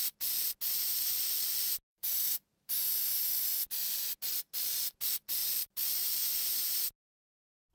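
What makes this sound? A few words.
aerosol can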